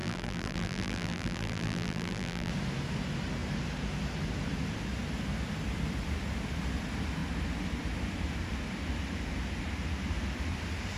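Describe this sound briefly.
Small waves breaking and washing up on a sandy beach: a steady rushing noise.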